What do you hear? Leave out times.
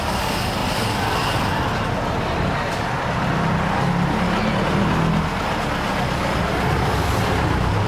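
Street traffic: engines of cars on the road close by.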